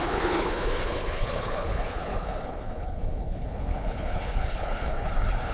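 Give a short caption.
EvoJet 220 turbine of a BVM Renegade model jet running in flight.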